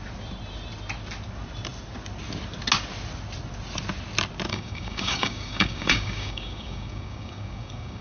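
Plastic CD jewel cases being handled: two sharp clicks about three seconds apart as the cases snap, with softer taps and a brief rustle between them.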